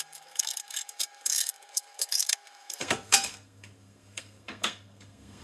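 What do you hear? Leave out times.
Plastic storage baskets and kitchen utensils clicking and rattling as they are handled in a pull-out kitchen drawer.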